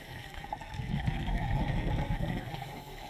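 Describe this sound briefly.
Water heard underwater through a camera.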